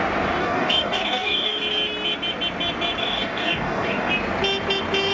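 Diesel farm tractors driving past in a parade, engines running, with horns tooting and a high, rapidly pulsing beep over the engine noise.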